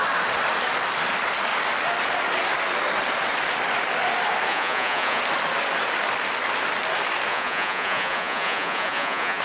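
Theatre audience applauding steadily, easing off slightly near the end.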